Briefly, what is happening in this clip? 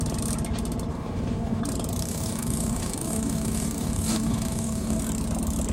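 Small boat's outboard motor running steadily at trolling speed: a constant low hum that holds one pitch.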